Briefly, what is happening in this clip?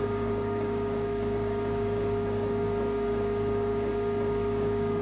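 Launch pad ambient sound beside the New Shepard rocket: a steady machine hum and hiss carrying several held tones, one of them standing out above the rest.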